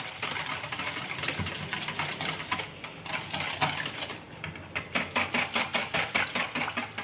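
Metal wire whisk beating thin liquid cake batter in a plastic bowl: fast continuous sloshing strokes that, about four and a half seconds in, settle into distinct, even beats about three to four a second.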